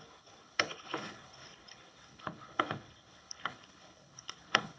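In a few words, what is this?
spoon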